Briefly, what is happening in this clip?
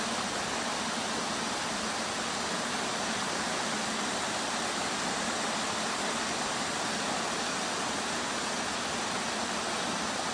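Mountain brook cascading down a waterfall over rock ledges, a steady rushing of water.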